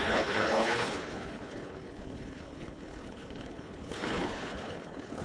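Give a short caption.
VQ Model Bonanza RC airplane's electric motor and propeller running on the runway.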